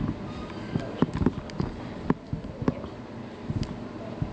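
Scattered sharp clicks and knocks, about a dozen at irregular intervals, over a steady low rumble.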